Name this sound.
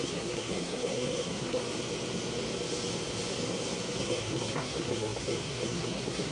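electric motor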